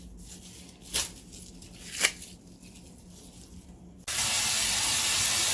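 A few short, crisp cuts of a kitchen knife through young radish stalks, about one and two seconds in. Then, about four seconds in, a tap suddenly starts running, water streaming steadily into a stainless steel bowl of greens.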